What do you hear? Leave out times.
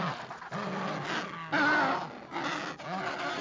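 A crowd of Adélie penguins calling over one another with pitched calls that rise and fall.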